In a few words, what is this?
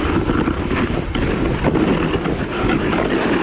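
snowboard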